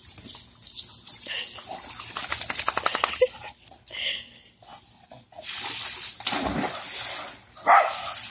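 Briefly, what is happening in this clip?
Dogs barking now and then over the steady hiss of a garden hose spray nozzle and splashing water.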